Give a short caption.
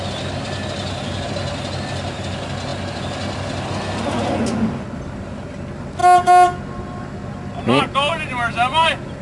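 A truck engine idling steadily.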